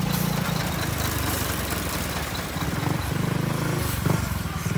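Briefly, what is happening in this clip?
Steady engine drone and road noise heard from inside a moving vehicle.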